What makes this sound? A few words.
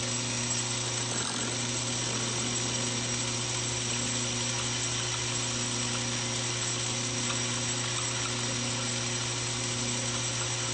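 lathe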